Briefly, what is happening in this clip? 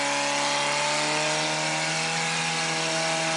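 Portable fire pump's small petrol engine idling.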